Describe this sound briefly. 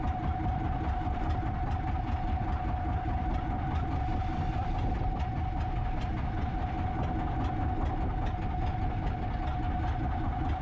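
A boat engine running steadily under continuous noise, with an unchanging whine held on one pitch throughout.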